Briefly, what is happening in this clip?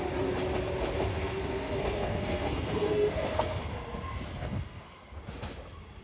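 Sydney Trains Tangara electric multiple unit (sets T24 and T11 coupled) accelerating away.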